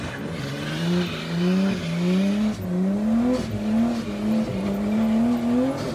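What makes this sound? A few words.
car engine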